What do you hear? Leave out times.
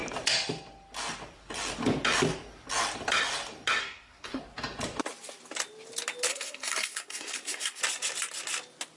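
Hand ratchet wrench clicking in quick runs while bolts under the car are turned, with metal clinks and scraping between the runs.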